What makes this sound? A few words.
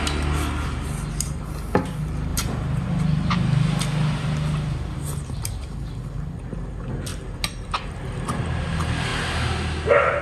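dog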